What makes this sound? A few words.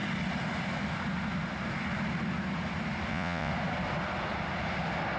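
jet airliner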